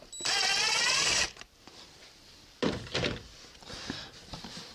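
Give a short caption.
DeWalt 20V cordless drill/driver backing out the screws of a car's plastic air filter housing lid.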